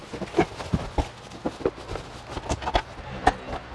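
Irregular knocks, thumps and rustles as a person clambers into a Hyundai Porter 2 double cab's rear cab and handles a corded heat gun, with the loudest knock about three and a half seconds in.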